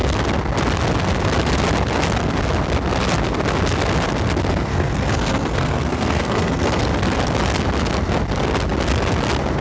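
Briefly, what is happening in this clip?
Steady loud rush of an Indian passenger train running at speed, heard from an open coach door, with wind buffeting the microphone.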